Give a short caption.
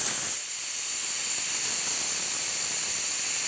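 Ralston quick-test hose connection self-venting as it is unthreaded under pressure: trapped test pressure hissing out.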